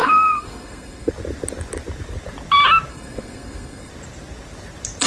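A very young kitten mewing twice, two short high calls about three seconds apart, the first rising in pitch and then holding steady. Shortly before the end there is a brief patch of soft clicking and rustling.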